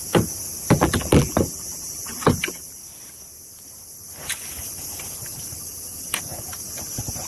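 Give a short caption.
Kayak paddling: scattered paddle splashes and knocks against the kayak's hull.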